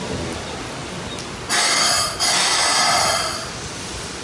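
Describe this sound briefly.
Compressed air venting from a Keikyu train's pneumatic system.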